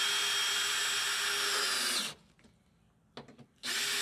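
Yellow DeWalt cordless drill driving Phillips-head bolts into a tailgate insert: a steady motor whine for about two seconds that winds down as it stops, then a few small clicks, then a second run starting near the end.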